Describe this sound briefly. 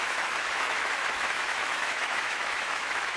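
Applause: many hands clapping steadily, with no change in level.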